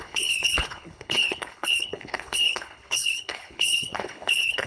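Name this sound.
fireworks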